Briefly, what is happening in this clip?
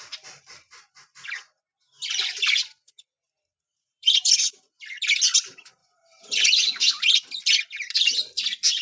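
A flock of budgerigars chattering and chirping.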